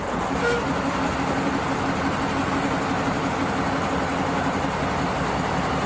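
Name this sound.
diesel locomotive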